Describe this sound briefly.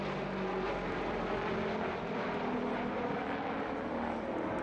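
Antonov An-22's four Kuznetsov NK-12 turboprops with contra-rotating propellers, heard in a flypast overhead: a loud, steady propeller drone of several humming tones over the engines' roar.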